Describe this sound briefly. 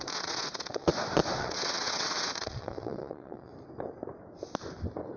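Fireworks barrage: shells and comets fired from a launcher, bursting in rapid, dense succession with bangs and crackle.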